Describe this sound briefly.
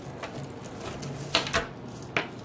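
Small neodymium magnet balls clicking and snapping against each other as strands and slabs of them are handled, played backwards.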